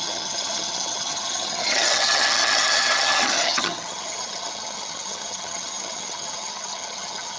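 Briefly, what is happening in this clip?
Philips Whirlpool front-loading washing machine running with a steady mechanical hum and a low pulsing throb, during its first rinse cycle with an intermediate spin.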